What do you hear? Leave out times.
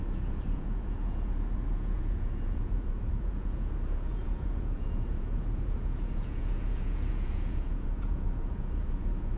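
Diesel engine of a Grove mobile crane running steadily under load during a lift, a constant low rumble with no change in pitch.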